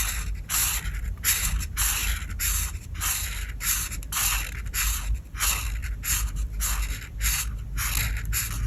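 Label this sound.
marker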